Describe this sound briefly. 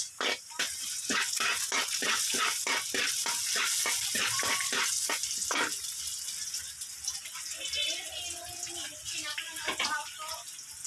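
Garlic and onions sizzling in hot oil in a wok.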